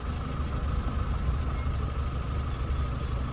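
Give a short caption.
A vehicle engine idling steadily, a low hum.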